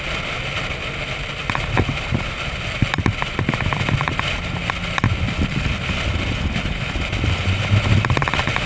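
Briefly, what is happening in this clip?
Chevrolet Corvette's V8 engine running at a steady parade-lap pace, heard from a camera mounted outside the car, with wind and road noise.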